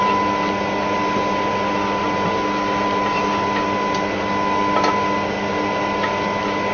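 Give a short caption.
Steady test tone from a transistor radio's loudspeaker, the modulation of a signal generator tuned in on FM, over faint hiss. The tone swells and fades as a tuning trimmer is turned: the FM front end is being peaked for maximum output during alignment.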